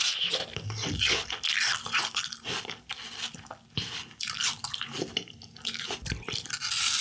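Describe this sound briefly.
Crisp raw apple being bitten and chewed.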